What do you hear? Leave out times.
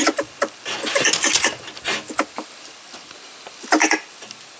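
Marten calling.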